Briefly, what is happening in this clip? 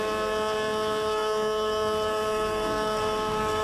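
Electric motor and propeller of an FPV flying wing, heard from the onboard camera, running at a steady pitch under constant throttle.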